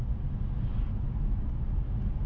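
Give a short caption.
Steady road noise of a 2006 BMW 630i driving at speed, its engine hum and tyre rumble heard from inside the cabin.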